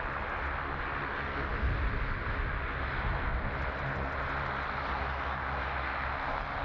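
Twin General Electric CT7 turboprop engines of a CASA/IPTN CN-235-100 running at low power as it taxis, a steady propeller drone with a hissing whine over it, swelling slightly about one and a half seconds in.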